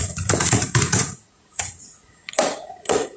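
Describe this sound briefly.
Typing on a computer keyboard.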